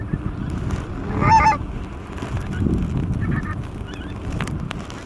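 Geese honking overhead: one loud burst of calls a little over a second in, then fainter calls a couple of seconds later. A few sharp clicks near the end.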